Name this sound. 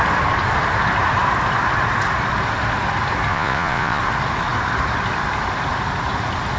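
hiss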